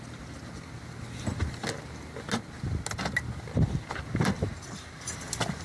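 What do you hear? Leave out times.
Car rolling slowly with its engine running low and steady, under a string of sharp clicks and knocks.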